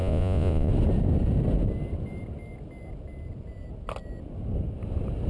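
Wind buffeting the camera's microphone in flight, easing after about two seconds. Then a paragliding variometer gives a quick run of short beeps at one pitch, the signal that the glider is in lift, and a single sharp click follows about four seconds in.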